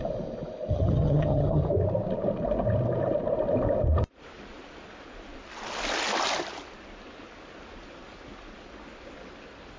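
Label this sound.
water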